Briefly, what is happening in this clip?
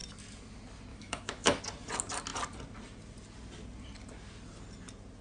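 Small scattered clicks and scrapes of a precision screwdriver working the tiny screws at the top of a smartphone's frame.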